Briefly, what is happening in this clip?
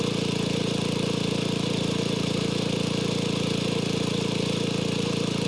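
Small gasoline engine of a hydraulic log splitter running loud and steady at a constant speed.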